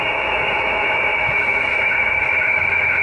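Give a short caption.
HF weather fax (radiofax) signal received on a shortwave receiver in upper sideband: a steady high tone with a weaker lower tone over radio hiss. This is the frequency-shifted picture signal that the software decodes, with the high tone for the white of the chart and the lower one for the black lines.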